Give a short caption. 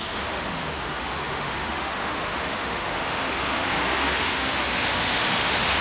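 Road traffic on a wet, slushy road: tyre noise on the wet surface and engine rumble from cars and a double-decker bus passing close.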